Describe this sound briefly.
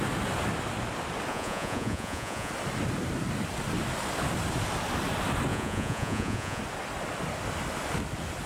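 Wind buffeting the microphone in uneven gusts over the steady wash of a choppy, whitecapped sea with breaking waves.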